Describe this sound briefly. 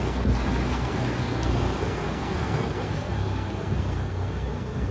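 Four outboard motors running slowly in gear, a low steady hum, with the propeller wash churning the water.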